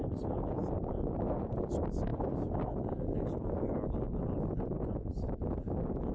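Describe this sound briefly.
Wind buffeting a phone's microphone on an exposed mountain ridge: a loud, steady low rumble of wind noise with scattered small clicks.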